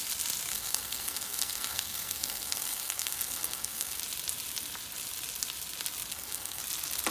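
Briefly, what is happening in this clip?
Pork breakfast sausage links sizzling in fat in a nonstick frying pan: a steady crackling hiss with fine spitting pops.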